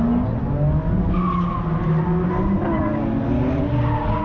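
Drift car's engine revving up and down with its tyres squealing as it slides.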